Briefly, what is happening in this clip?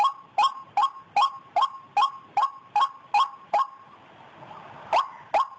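White-breasted waterhen calling.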